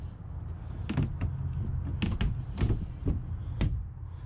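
Hinged plastic cover on a boat's helm console being closed down over the radio: a series of sharp clicks and knocks, about six in all, the loudest a little before the end, over a steady low rumble.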